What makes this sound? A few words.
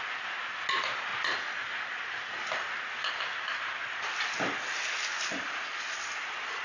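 spoon and bowl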